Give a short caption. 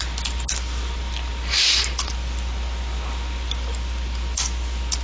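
Typing on a computer keyboard: irregular runs of quick key clicks with pauses between them, over a steady low hum.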